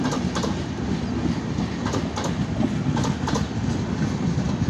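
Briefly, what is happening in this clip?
Indian Railways LHB passenger coaches rolling past at speed: a steady rumble of wheels on rail, broken by repeated clicks as the wheelsets cross rail joints.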